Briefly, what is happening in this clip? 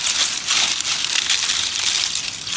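Small birds chirping in quick runs of short high notes.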